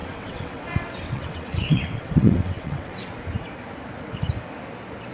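Outdoor ambience: wind buffeting the microphone in low, uneven gusts, with a few faint bird chirps.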